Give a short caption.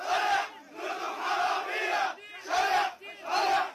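A large crowd of men shouting in protest.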